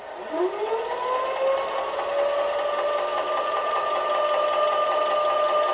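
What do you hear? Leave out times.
Model electric locomotive (class E 145) sounding a motor whine from its onboard sound.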